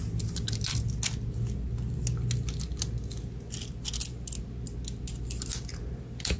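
Small clicks and scrapes of a screwdriver bit working in the bottom screw of a Master Pro Series 6830 brass padlock, the bit slipping in a screw head that is practically stripped, with one sharper click near the end. A low steady hum runs underneath.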